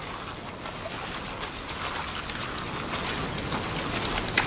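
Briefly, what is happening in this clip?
Male cheetahs spraying urine onto a dead tree stump to scent-mark it: liquid spattering and trickling, with many short rustles and clicks.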